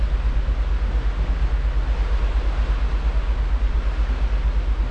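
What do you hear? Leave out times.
Holland America cruise ship Koningsdam underway, heard from its stern.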